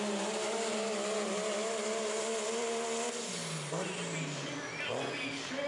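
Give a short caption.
Diesel pulling pickup at full throttle dragging a weight-transfer sled, its engine holding a steady high pitch that wavers as it labours.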